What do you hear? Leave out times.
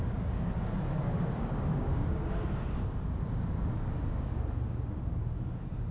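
Vespa scooter engine running on the road, its pitch rising and falling again and again with the throttle, over a steady rush of road and traffic noise.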